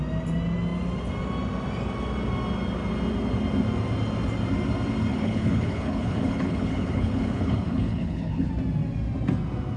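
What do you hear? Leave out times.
Diesel engine of San Joaquin Valley Railroad locomotive 2405 running under power as it moves a train of covered hopper cars.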